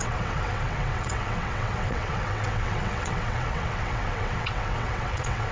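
Scattered computer mouse clicks, about nine at irregular intervals, over a steady low hum.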